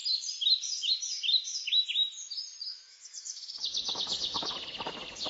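Songbirds singing, with quick repeated chirps and short falling notes, then a fast trill. About three and a half seconds in, a run of irregular knocks joins the birdsong.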